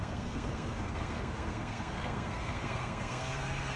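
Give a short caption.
Racing kart's engine at race pace, heard onboard, its pitch rising and falling again and again as the kart accelerates out of bends and slows into them.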